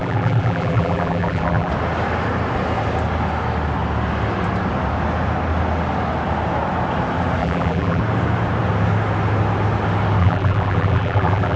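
Steady road traffic noise with a low engine drone, its pitch shifting slightly about eight seconds in.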